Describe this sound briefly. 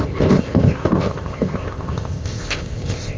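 Cardboard box and its packing being handled: scrapes and a few sharp knocks.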